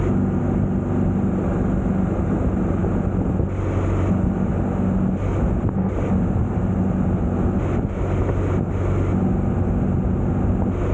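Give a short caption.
A vehicle engine running steadily at road speed, with wind buffeting the microphone in short gusts.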